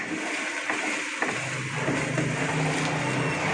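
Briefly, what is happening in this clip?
Beaten egg sizzling as it fries in oil in a non-stick wok, with a spatula and fork scraping and tapping against the pan as the omelette is broken into small pieces.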